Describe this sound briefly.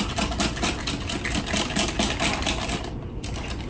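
Wire whisk beating cake batter in a glass mixing bowl, its wires clicking rapidly and steadily against the glass.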